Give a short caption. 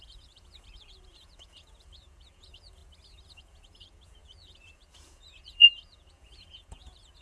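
A flock of baby chicks peeping: a steady chorus of faint, high, short cheeps.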